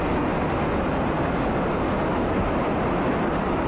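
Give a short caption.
Croatian Railways train gathering speed, heard from the driver's cab.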